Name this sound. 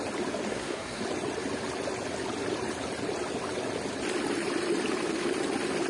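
waterfall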